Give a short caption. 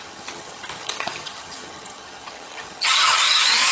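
Power drill boring out a damaged 6 mm dowel pin hole in a Porsche 912 crankshaft, guided through the flywheel.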